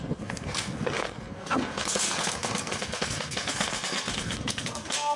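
Airsoft guns firing: a few separate shots, then a long, rapid full-auto string of sharp clicks lasting about three seconds.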